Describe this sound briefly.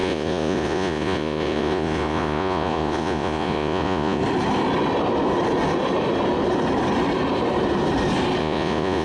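Freight train cars (covered hoppers and tank cars) rolling steadily past, their wheels rumbling and clacking over the rails, with a steady hum running underneath.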